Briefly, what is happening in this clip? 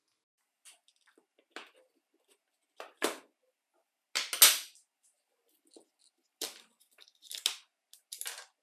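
Plastic jigsaw housing and its metal gear and shaft parts being handled on a wooden workbench: a series of separate clicks, knocks and rattles.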